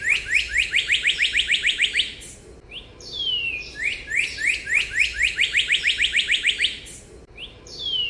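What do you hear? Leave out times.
Northern cardinal singing.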